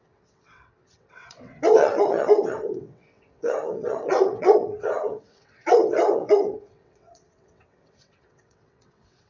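A dog barking in three quick volleys of several barks each, starting about one and a half, three and a half and five and a half seconds in.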